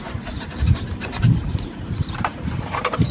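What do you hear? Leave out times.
A 2011 Nissan Quest's cast-iron front brake caliper being lowered and seated over new brake pads and spreader clips: scattered light metallic clicks and scrapes with a few dull knocks. Birds chirp faintly in the background.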